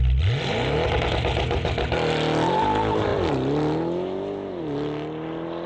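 Porsche 971 Panamera GTS's twin-turbo 4.0-litre V8, breathing through a catless Fi valved exhaust, idles for a moment, then accelerates hard. The note climbs, drops twice as it shifts up and climbs again, fading as the car pulls away.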